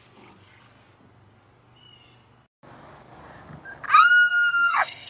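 Raccoon giving one high-pitched cry, about a second long, about three and a half seconds in: it rises sharply, holds steady, then falls away. Before it, only faint low background noise.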